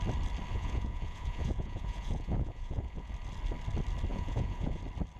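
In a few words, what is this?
bicycle riding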